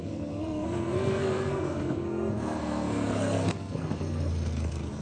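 Winged dirt-track sprint car's V8 engine running hard on the straight, rising in pitch and loudness as it comes near, then dropping off abruptly about three and a half seconds in as it goes past, with a lower engine note after.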